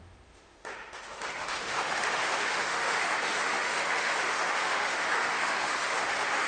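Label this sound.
audience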